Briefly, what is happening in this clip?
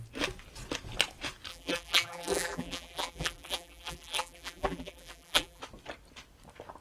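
Close-miked chewing of a mouthful of chicken curry and rice eaten by hand: wet mouth sounds with many short clicks and crunches.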